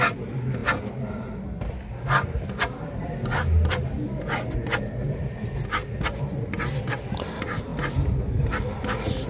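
A pen scratching and tapping on a long paper ballot, with irregular short scrapes and paper rustles. A dull bump sounds about three and a half seconds in, and a low steady hum runs underneath.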